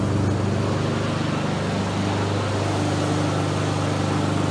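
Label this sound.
lawn mower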